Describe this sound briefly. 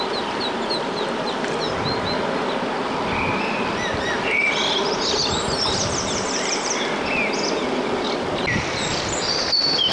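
Mallard ducklings peeping.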